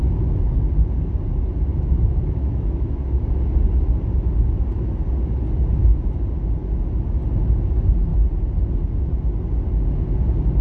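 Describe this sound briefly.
A car driving at road speed: a steady low rumble of tyres and engine that runs on evenly, with no sudden events.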